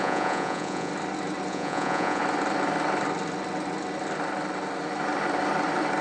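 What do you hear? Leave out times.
Pillar drill running with a wire wheel brush in its chuck, a steady motor hum throughout.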